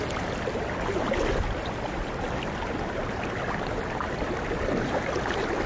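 Shallow mountain river flowing over rocks: a steady wash of running water, with a few small splashes.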